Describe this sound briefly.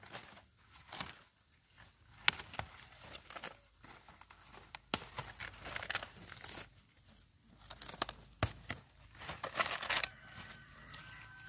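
Leaves rustling and tearing, with irregular sharp snaps, as of leafy vegetables being picked by hand.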